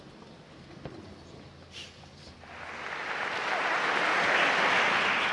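Audience applauding in a hall. The clapping starts about halfway through, swells to a peak and then dies away near the end.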